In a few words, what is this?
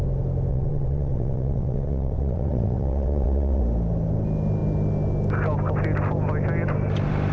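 light aircraft engine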